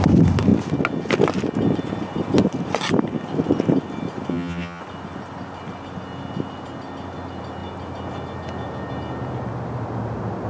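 Irregular knocks and rustles close to the microphone for about four seconds, then a faint, steady outdoor background with a few thin high tones.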